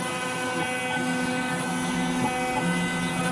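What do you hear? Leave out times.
CNC router spindle running at about 20,000 rpm, its 2 mm diamond-cut carbide end mill cutting 2 mm FR4 glass-fibre board with a steady whine over the hiss of the dust extraction.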